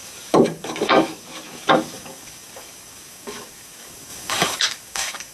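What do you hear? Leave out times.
A few sharp wooden knocks as a jack block is set against a boat mold.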